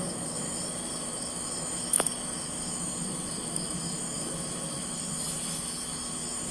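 Crickets chirping in a steady, rapid, regular pulse, over a faint steady low hum, with a single sharp click about two seconds in.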